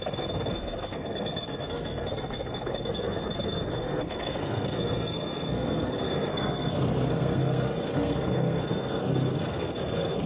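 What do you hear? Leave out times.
Wooden roller coaster train being hauled up its chain lift hill: a steady mechanical rumble with a thin, high whine held throughout.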